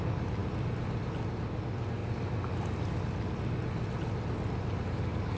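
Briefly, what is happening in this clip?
Underwater ambience: a steady low rumble of moving water.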